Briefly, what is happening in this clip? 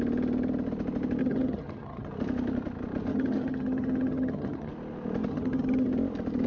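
Dirt bike engine running under throttle on a rough trail.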